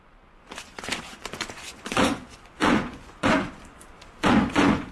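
Heavy blows on a thick wooden door being battered down: a run of knocking and splintering clatter, with about five loud thuds.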